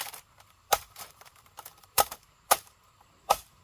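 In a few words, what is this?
machete chopping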